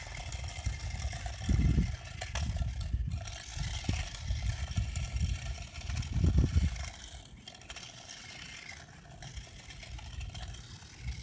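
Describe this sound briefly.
Toy-grade Tyco RC Lightning McQueen car running on a concrete sidewalk.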